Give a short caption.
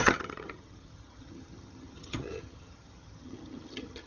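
Memory modules being handled and pressed into a server's RAM slots.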